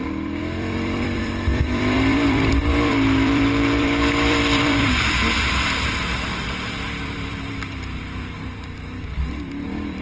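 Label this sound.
ATV engine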